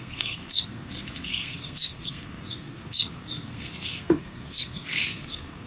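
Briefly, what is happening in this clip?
Recently fledged Eurasian tree sparrow chick calling.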